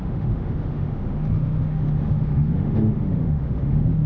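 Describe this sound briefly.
Ford Mustang's engine revving as the car accelerates hard on a wet road: a steady engine hum.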